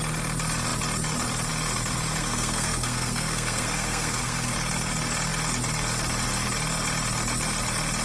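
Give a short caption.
1949 Johnson QD-10 outboard, a two-stroke twin, running steadily while pushing the boat along.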